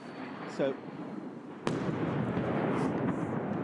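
A missile detonation: a single sharp blast a little under two seconds in, followed by a loud, sustained rolling rumble. Before it, a rising noise.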